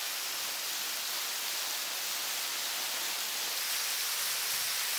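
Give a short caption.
Waterfall rushing: a steady, even hiss of falling water that grows gradually louder.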